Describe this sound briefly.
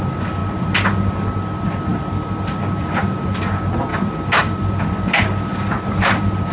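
Electrolux front-loading washing machine turning its drum during a 40°C cotton wash: a steady low hum and a thin steady whine from the motor.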